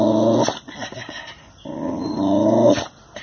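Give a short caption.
A dog growling at its own reflection in a mirror.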